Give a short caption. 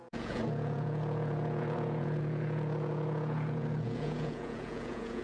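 Steam whistles of Olympic-class ocean liners, each a deep chord of several steady tones.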